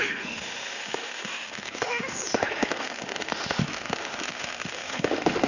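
Consumer fireworks going off: a dense, continuous run of crackling pops and sharp bangs over a steady hiss, from a spark fountain and crackling stars bursting overhead.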